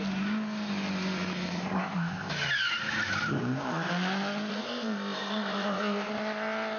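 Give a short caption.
Rally cars driven hard through corners one after another: engines revving high, their pitch dropping and climbing again over and over with lifts and gear changes, with tyre squeal at times.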